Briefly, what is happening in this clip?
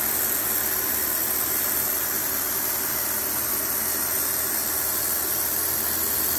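Model 16-cylinder swashplate Stirling engine running at a steady speed: a continuous mechanical whir over a high hiss, with its burner flames lit under the cylinders.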